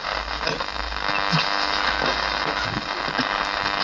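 Early-1970s Roberts R600 transistor radio playing at low level through its loudspeaker: faint broadcast sound with crackle over a low hum, and two sharp clicks, one under a second in and one past halfway.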